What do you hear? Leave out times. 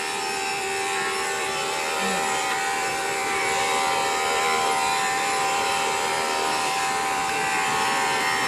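Cordless handheld electric blower running with a steady motor whine.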